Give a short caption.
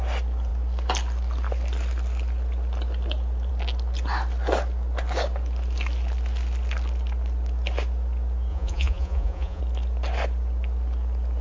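Close-miked eating of soft braised pig tail, meat already coming off the bone: irregular wet lip smacks, sucking and chewing. A steady low hum runs underneath.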